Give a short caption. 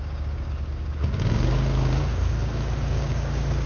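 Norwood HD36v2 portable band sawmill's engine idling.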